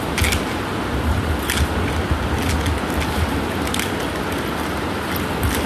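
A silver anklet being swished by hand in a plastic bowl of plain water to rinse off the silver-dip cleaner: water sloshing, with several short sharp clicks of metal against the bowl, over a steady low rumble.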